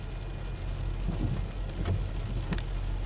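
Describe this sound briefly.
Rain falling on a car.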